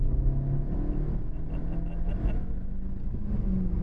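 VW Golf Mk6 1.4 TSI's turbocharged four-cylinder engine accelerating hard at full throttle, heard from inside the cabin. The engine note climbs steadily and grows louder about one and a half seconds in.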